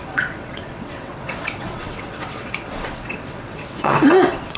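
A short voiced exclamation about four seconds in, its pitch rising and falling, right after a sip of ice-cold soju. Before it there are only faint ticks and small clicks of glass and cutlery.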